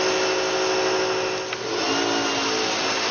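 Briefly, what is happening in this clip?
Sun Joe SPX3000 electric pressure washer running.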